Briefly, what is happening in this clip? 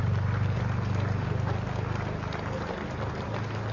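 Crowd lining a street applauding politely as a slow funeral procession of cars passes.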